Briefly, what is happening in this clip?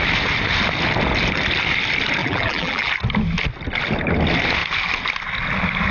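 Rushing whitewater and heavy splashing over a kayak-mounted camera.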